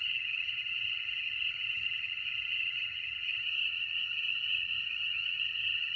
Hardy, Arkansas; Frogs, Forest Ambience, Nighttime.